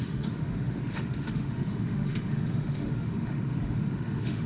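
Air fryer running as it preheats: a steady low whirring hum from its fan and heater.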